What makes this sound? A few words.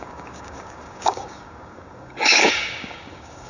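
slurp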